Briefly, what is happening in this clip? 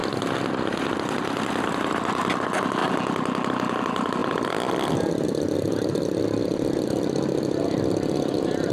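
Large-scale RC model airplane piston engine running.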